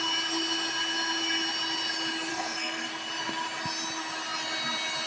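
Electric stand mixer running steadily with a constant motor whine, its beaters turning through brownie batter.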